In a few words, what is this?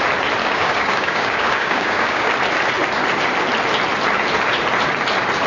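audience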